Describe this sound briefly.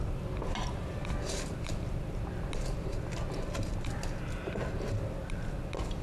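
Hand kneading wheat-flour dough in a stainless steel bowl: irregular light clicks and taps as the hand and dough knock against the bowl, over a steady low hum.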